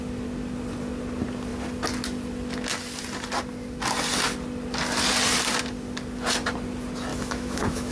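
Ugg Classic Mini sheepskin boots stepping and scuffing on a wooden floor: a few short taps and scrapes, then two longer scrapes in the middle, the second and longer one the loudest. A steady hum runs underneath.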